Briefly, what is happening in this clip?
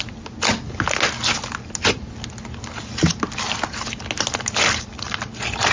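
Slime being pressed and squeezed by fingers, giving irregular sharp pops and crackles as trapped air bubbles burst.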